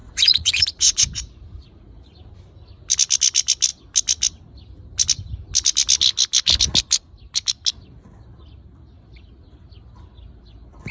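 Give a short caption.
Female European goldfinch calling in short bursts of rapid, twittering high notes, about nine bursts with pauses between them. The uploader takes these calls for the bird being angry at the camera held close to its cage.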